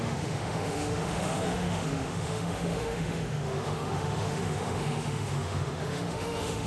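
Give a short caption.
Several winged dirt-track sprint cars racing around the oval together, their engines rising and falling in pitch as they go off and on the throttle through the turns and down the straights.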